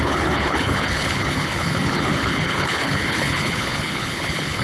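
Steady rainfall: an even, unbroken hiss of falling rain.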